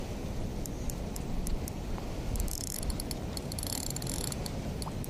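Spinning reel being cranked during a jig retrieve, giving faint quick ticking and clicking in two short spells, a little under 3 seconds in and about 4 seconds in. A low, steady rumble of wind and water runs underneath.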